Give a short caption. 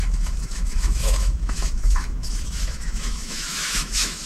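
Paintbrush stroking paint onto a metal door.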